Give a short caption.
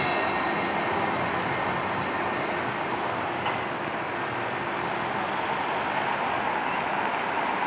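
City trams rolling over street track with a steady rumble.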